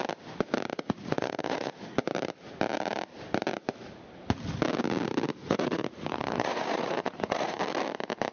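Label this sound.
fireworks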